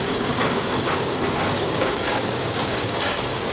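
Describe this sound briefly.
Belt-driven line shafts, pulleys and cup elevators of an old grain mill running during a buckwheat grind: a steady, loud mechanical clatter and rattle with light, regular knocks and a constant high whine.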